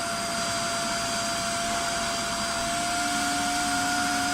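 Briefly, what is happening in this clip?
1000-watt STARQ wet and dry vacuum cleaner running steadily with a loud, high motor whine and rushing air, sucking through its upholstery nozzle as it cleans a car's fabric headliner. The pitch shifts slightly a few times.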